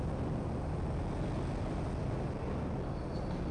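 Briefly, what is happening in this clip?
Steady low rumble of riding a motor scooter through city traffic.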